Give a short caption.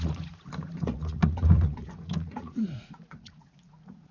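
A hooked spotted bass splashing at the surface beside an aluminium jon boat as it is fought in and landed, in several bursts, with deep thumps and knocks on the boat's hull.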